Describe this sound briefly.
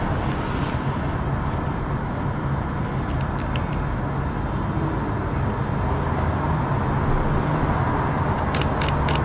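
Steady outdoor city background noise. Over it, a DSLR shutter fires in bursts.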